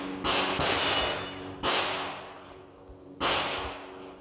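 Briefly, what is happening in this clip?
Rifle shots on a range, about eleven spaced unevenly, each trailing off in echo.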